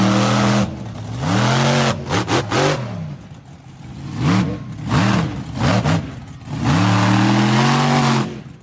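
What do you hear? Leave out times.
American Scout monster truck's engine revving hard in repeated throttle bursts, its pitch climbing and dropping with each burst, with quieter stretches between them.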